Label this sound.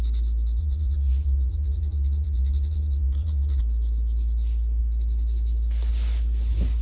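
pencil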